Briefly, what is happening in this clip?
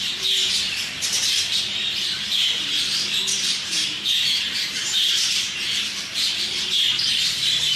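A roomful of caged small birds, budgerigars among them, chirping and chattering all at once in a dense, unbroken chorus of high, short calls.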